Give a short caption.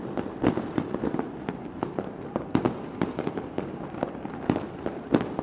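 Fireworks and firecrackers going off across a city: an unbroken, irregular rattle of bangs and pops.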